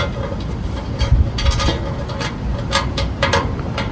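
Light metal clicks and ticks as wing nuts are hand-tightened onto screws and washers on a stainless steel heater reflector, a few scattered clicks rather than a steady rhythm.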